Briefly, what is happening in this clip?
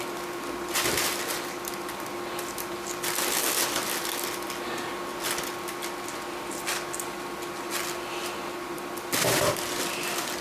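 Fabric cat tunnel rustling and crinkling in short bursts as cats play in and around it.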